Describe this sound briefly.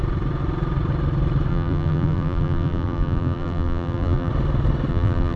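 KTM 350 EXC-F single-cylinder four-stroke dirt bike engine running steadily under the rider on a trail.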